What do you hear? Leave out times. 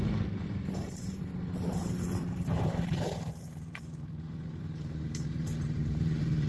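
Rotax 582 two-stroke engine of an ultralight, heard first from on board on the landing approach, its pitch dipping and rising as the throttle changes.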